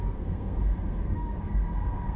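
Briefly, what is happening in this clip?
Steady road and engine rumble heard inside a car cabin at highway speed on a concrete toll road.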